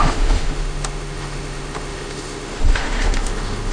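A steady low hum over quiet water, a sharp knock about three seconds in, and a small splash on the water near the end.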